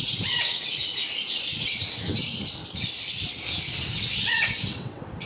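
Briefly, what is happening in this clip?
Fischer's lovebirds chattering.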